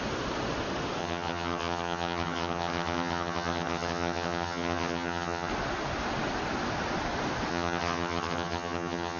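Mountain river flowing over boulders and small cascades: a steady, even rush of water.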